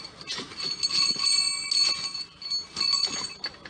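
Spike mauls striking steel rail spikes as a track crew drives them into the ties. Several sharp metal-on-metal blows in an uneven rhythm, each leaving a high ringing, die away near the end.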